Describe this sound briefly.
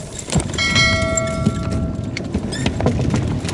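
Metal fishing tackle clinking and rattling in the hands as a fish is unhooked.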